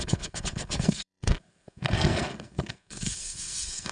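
Cardboard box and plastic anti-static bag packaging sounds. A run of quick scratchy clicks is followed by a single thud about a second in, then rustling and crinkling.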